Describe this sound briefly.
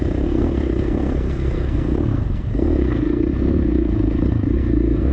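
2019 KTM 450 dirt bike's single-cylinder four-stroke engine running under a rider's throttle on rocky single track, its revs rising and falling, with clatter from the ground.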